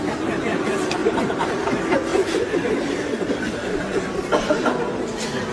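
A large crowd of men laughing and chuckling together, many voices overlapping.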